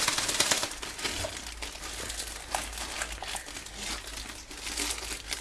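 Clear plastic packaging bag crinkling and crackling as it is worked open by hand. The crackling is densest in the first second, then continues as scattered crackles.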